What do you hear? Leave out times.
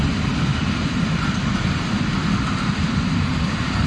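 Open-top freight wagons of a long freight train rolling past, a steady low rumble of steel wheels on the rails.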